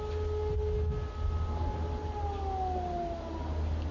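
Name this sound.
siren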